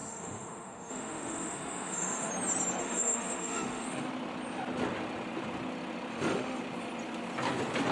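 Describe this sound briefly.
Automated side-loader garbage truck running beside the curb as its hydraulic arm grabs, lifts and tips a plastic wheeled garbage cart, with the engine humming steadily under repeated clanks and knocks from the arm and cart. An air brake hiss is heard as the truck stops.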